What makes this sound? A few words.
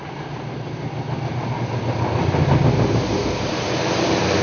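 train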